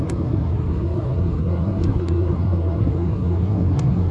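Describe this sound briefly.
Diesel railcar engines running at a train crossing, heard from inside a train, building in loudness as they rev up for departure.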